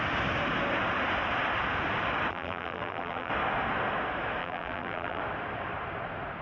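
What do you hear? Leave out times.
Boeing 777 twin jet engines in reverse thrust on the landing rollout.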